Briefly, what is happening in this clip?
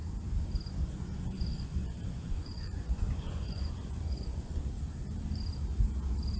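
Crickets chirping.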